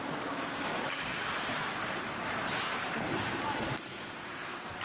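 Ice hockey play in an indoor rink: a steady wash of rink noise with voices and several knocks of sticks and puck, the sharpest near four seconds, after which the sound drops quieter.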